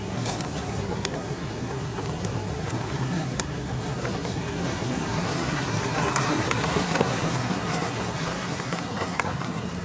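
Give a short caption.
Toyota FJ Cruiser's V6 engine droning steadily while it drives slowly over a rocky dirt trail, heard from inside the cab, with tyre and gravel noise and scattered small knocks and rattles.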